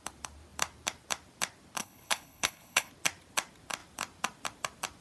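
Fingers tapping on a hard plastic heart-shaped toy package, making quick, irregular clicks, about five a second, for ASMR.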